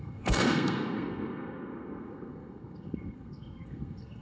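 A single rifle shot from an M16A2-pattern Colt AR-15A2 in 5.56 mm, about half a second in, with a long echo fading away over the next two seconds.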